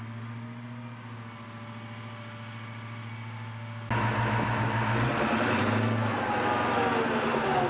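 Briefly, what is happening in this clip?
M2 Bradley fighting vehicle's diesel engine running steadily, its pitch dipping and rising as the vehicle drives.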